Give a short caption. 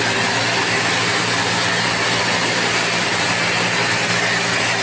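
Steady machinery hum with a constant hiss, unchanging throughout.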